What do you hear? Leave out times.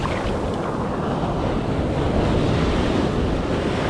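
Ocean surf breaking and washing up over the sand at the water's edge: a continuous rushing and fizzing that swells and eases as each wave comes in.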